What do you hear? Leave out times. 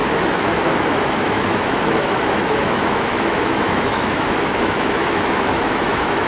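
Small DC motor of a speed-control trainer running at low speed: a steady, even whirr with no clear change in pitch as its speed is slowly raised.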